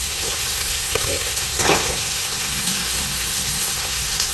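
Shrimp, onion and green chillies sizzling in oil in a frying pan, a steady hiss, with one light knock about two seconds in.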